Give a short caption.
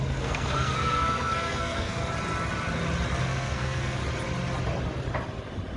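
Diesel engine of a Mack McNeilus front-loader garbage truck running loud as the truck drives up and manoeuvres.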